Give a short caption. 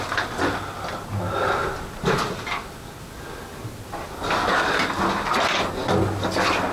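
Footsteps scuffing and crunching over the gravel and rubble floor of a narrow rock mine tunnel, with clothing and gear rustling. They come in irregular bursts separated by short quieter pauses, in the small-room sound of the tunnel.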